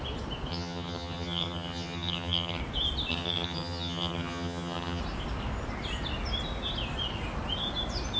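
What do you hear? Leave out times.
River and waterfall water rushing steadily, with birds chirping in quick runs over it, now busier, now sparser.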